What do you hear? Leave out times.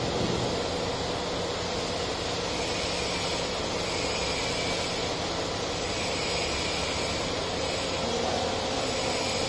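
Hydraulic scissor lift table lowering.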